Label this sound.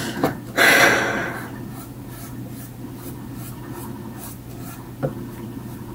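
sigh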